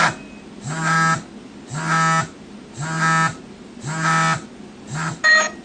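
Wireless caregiver-alert chime receiver buzzing in five short, evenly spaced pulses about a second apart, then a brief higher beep near the end: its signal that it has paired with a newly pressed transmitter.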